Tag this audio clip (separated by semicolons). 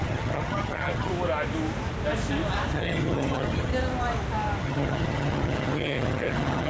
people; ambience; street; street-recording; traffic; binaural; field-recording; nyc; city; siren